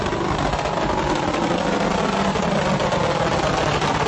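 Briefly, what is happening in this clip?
Straight-piped turbodiesel engine of a Peterbilt semi truck running hard through a burnout, loud and continuous over the hiss of spinning tyres.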